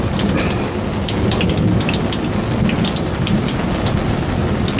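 Steady rain falling during a thunderstorm, with many scattered drop ticks and a low rumble of thunder beneath.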